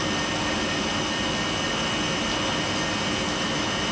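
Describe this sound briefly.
Industrial machinery running with a steady noise and a constant high whine, very noisy. Over it come clusters of quick sharp taps.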